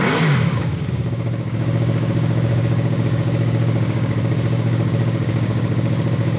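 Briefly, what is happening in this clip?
Honda VFR800F's V4 engine idling steadily through an SC Project Conico silencer with the dB killer fitted.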